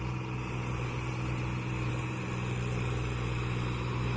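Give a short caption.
Diesel tractor engine running under load, pulling a loaded trailer through soft mud.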